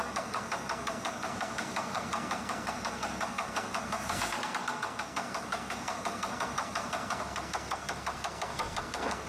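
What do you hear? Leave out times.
AMC Eagle engine running just after starting, with a rapid, rhythmic knock from inside the motor. The owner suspects bottom-end (rod) or wrist-pin noise.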